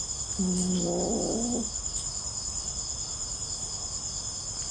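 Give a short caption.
A night-time chorus of crickets: a continuous, high, finely pulsing trill.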